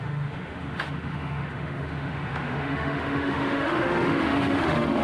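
A motor vehicle passing by, getting louder through the second half to a peak near the end, then fading, over a steady low hum. A single light click about a second in.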